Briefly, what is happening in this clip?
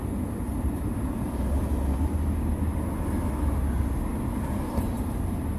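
Steady low rumble of a car's engine and road noise heard inside the cabin while it is driven.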